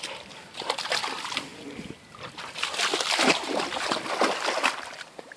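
A dog wading through shallow lake water, its legs splashing and sloshing in an uneven run. The splashing is loudest in the middle and dies away near the end.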